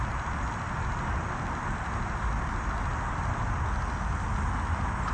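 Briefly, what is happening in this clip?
Steady outdoor background noise, a low rumble under a hiss.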